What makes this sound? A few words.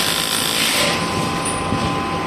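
cordless drill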